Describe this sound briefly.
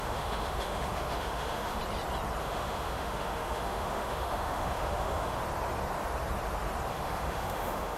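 Steady low rumble of outdoor background noise.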